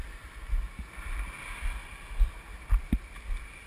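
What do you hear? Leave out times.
Footsteps as the plane is carried.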